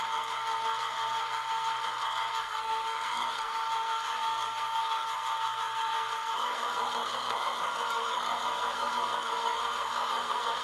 Sound effects > Objects / House appliances
Electric Can Opener 01
Here I placed a Zoom H4N multitrack recorder next to an electric can opener on top of my kitchen counter. I then plugged the household appliance into the wall and opened a can of peas. What you hear in this upload are the resulting sounds.
crunching, turning